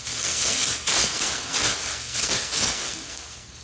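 A plastic bag being handled, rustling and crinkling, with three sharp loud crinkles about a second apart that die away near the end.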